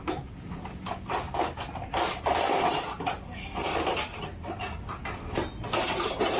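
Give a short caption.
Metal hand tools and engine parts clinking and knocking during engine assembly.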